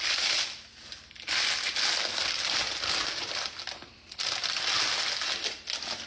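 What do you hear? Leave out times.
Plastic bag of grated Parmigiano crinkling and rustling in three long spells while it is handled.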